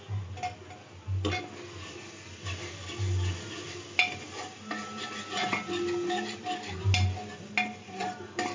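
Spoon stirring and scraping masala in an open aluminium pressure cooker, knocking against the pot now and then, while the masala sizzles as it fries.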